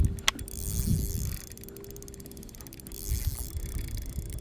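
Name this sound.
boat motor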